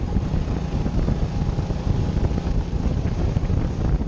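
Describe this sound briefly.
Hire go-kart engine running steadily at speed, heard from the driver's seat.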